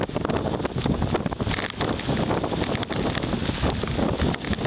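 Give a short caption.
Typhoon storm wind gusting hard and buffeting the microphone with a constant, loud rushing roar.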